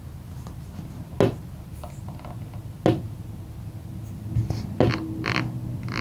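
Three sharp clicks about two seconds apart over a quiet background, followed by faint rustling near the end.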